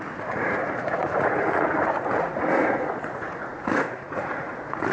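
Paintball markers firing: a faint shot a little over half a second in, then two loud sharp pops about a second apart near the end, over a steady rushing noise.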